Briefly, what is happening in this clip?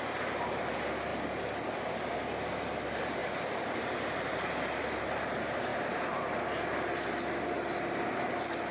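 Steady engine drone of a motor boat under way, heard from on board, even and unbroken throughout.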